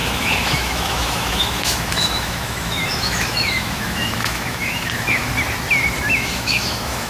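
Small birds chirping in short, quick calls over a steady low outdoor background hum, with two sharp clicks, about one and a half and four seconds in.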